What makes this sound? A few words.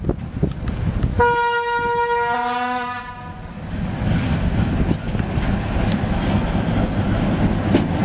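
diesel locomotive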